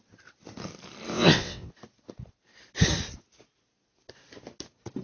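House cat on a bed giving a falling cry, then a short harsh noisy burst about three seconds in, followed by light rustling and scratching on the bedding.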